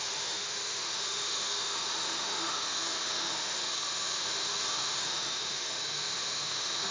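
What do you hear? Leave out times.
2x42 belt grinder running with its abrasive belt grinding metal: a steady motor hum under a continuous high hiss from the belt.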